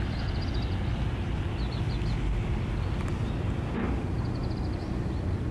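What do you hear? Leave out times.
Outdoor seaside ambience.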